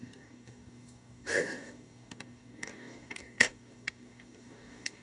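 A cat stepping onto and across a sheet of paper on a workbench: a short rustle about one and a half seconds in, then a few light taps and clicks, one sharper click a little past the middle, over a low steady hum.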